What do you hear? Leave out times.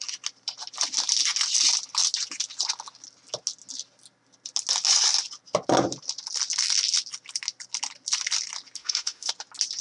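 A trading-card pack's foil wrapper being torn open and crinkled by hand, in crackly bursts of rustling, with a couple of dull thumps of handling against the desk.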